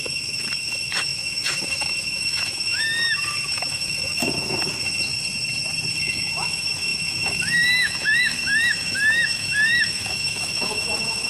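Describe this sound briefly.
Infant monkey crying.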